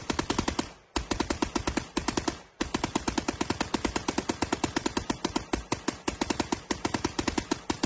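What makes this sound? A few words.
machine gun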